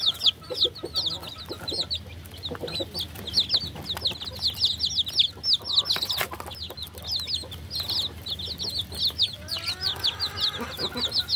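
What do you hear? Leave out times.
A brood of baby chicks peeping continuously, many fast, high-pitched peeps overlapping.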